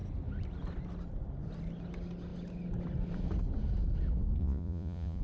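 Wind buffeting the microphone over the steady electric hum of the boat's trolling motor holding position on spot lock. The hum wavers in pitch briefly near the end, and the wind rumble grows louder in the second half.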